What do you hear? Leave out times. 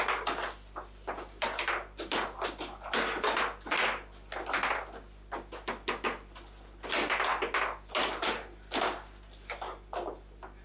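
Table football in play: quick, irregular clusters of knocks and clacks from the ball being struck by the figures on the rods and bouncing off the table.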